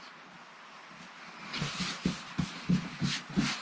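Hands smoothing and patting two cotton quilting squares flat on a cutting mat: soft fabric rustling with a few light taps, starting about two seconds in.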